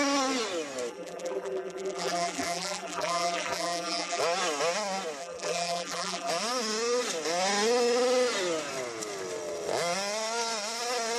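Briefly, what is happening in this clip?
HPI Baja 5T 1:5-scale RC car's 26 cc two-stroke gasoline engine with a Jet-Pro tuned pipe, revving up and dropping back over and over as the throttle is worked, with a few short lifts off the throttle.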